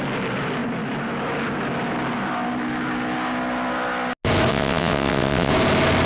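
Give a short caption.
Dirt-track stock car engine heard from inside the car, loud, its pitch rising and falling as it is driven around the track, over heavy wind and track noise.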